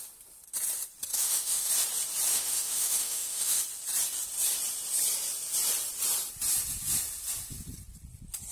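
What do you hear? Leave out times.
Dry leaves rustling and scraping as a long stick rakes them across a cave floor, in repeated sweeping strokes with a few short pauses.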